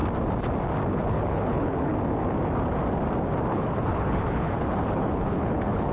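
Wind buffeting the microphone while riding: a steady, loud rush and rumble that holds even throughout.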